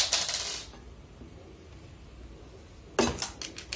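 Small white decorative pebbles clattering against each other and the glass floor of an empty tank as they are dropped in and spread by hand: a rattle in the first second, then quiet, then a few sharp clicks near the end.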